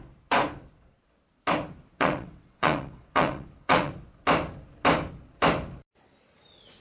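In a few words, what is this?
hammer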